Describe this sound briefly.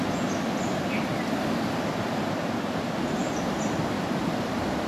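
Steady rushing of a fast-flowing river in flood, with a few short, high chirps on top at scattered moments.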